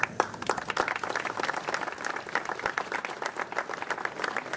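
Applause from a small group of people clapping by hand, breaking out all at once and keeping on.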